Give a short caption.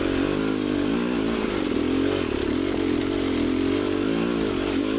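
Beta Xtrainer 300 two-stroke dirt bike engine running under way, its revs rising and falling again and again with the throttle.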